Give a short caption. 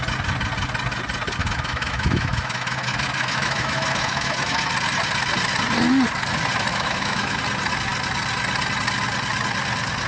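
Home-built miniature steam engine on a model Hornsby chain crawler running steadily, a constant hiss of steam over its mechanical running noise, with a few sharp knocks.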